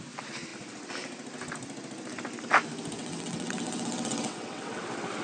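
A 1969 classic moped's small engine running as it rides closer, getting steadily louder over about four seconds, then easing off briefly near the end. A single sharp click sounds about two and a half seconds in.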